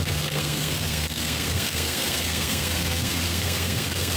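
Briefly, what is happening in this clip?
Heavy rain pelting the roof and body of an ambulance van, heard from inside the cabin as a dense, even hiss, over the steady low hum of the van's engine.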